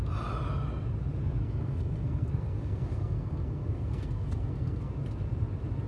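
Steady low rumble of a Pendolino electric train running at speed, heard from inside the carriage.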